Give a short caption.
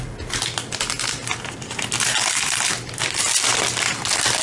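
A foil trading-card pack crinkling as it is handled and torn open, in several bouts, with a couple of light knocks.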